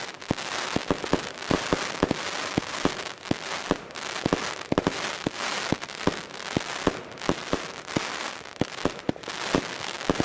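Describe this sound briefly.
Rubro Transbomber 144-shot, 20 mm compound firework battery firing shot after shot in quick succession.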